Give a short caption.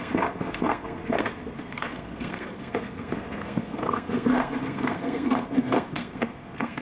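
Scissors cutting through black chart paper: irregular snips with the crackle and rustle of the stiff paper as the cone's excess is trimmed.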